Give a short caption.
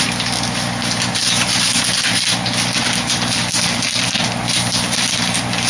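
Plastic bag of confectioners' sugar crinkling and rustling in irregular crackles as it is handled and pulled open.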